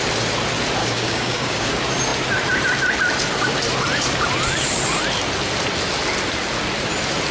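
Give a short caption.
Rainforest ambience: scattered bird chirps, trills and short repeated calls over a steady hiss.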